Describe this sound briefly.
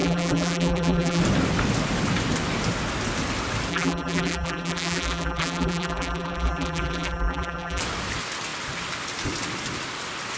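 Heavy rain falling steadily.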